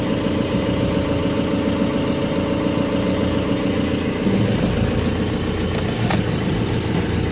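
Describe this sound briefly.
A vehicle's engine idling steadily, heard from inside the cabin.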